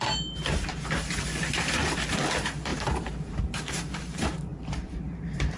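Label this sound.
kitchen clatter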